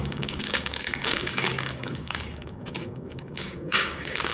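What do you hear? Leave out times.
Foil wrappers of Pokémon booster packs crinkling in a string of small crackles as the stack of packs is handled.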